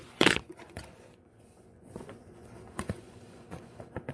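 Handling noise as a charger cable is fumbled into a phone in a cardboard holder. Two sharp knocks come in the first half second, then scattered soft clicks and rustles.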